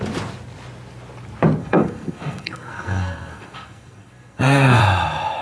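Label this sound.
man's groan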